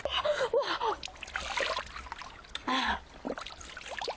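Coconut water trickling and splashing as a woman drinks from a freshly opened green coconut, with short wordless voice sounds in the first second and again about three seconds in.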